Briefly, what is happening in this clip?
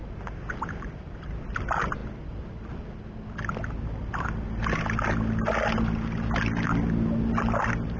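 Hands scooping and sloshing muddy water in a small dug pit: irregular wet splashes and gurgles.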